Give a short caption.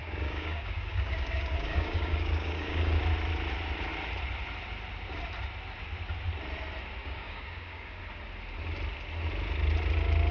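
Go-kart engine heard from the kart itself, its pitch rising and falling several times as it speeds up and slows through the lap, over a heavy low rumble.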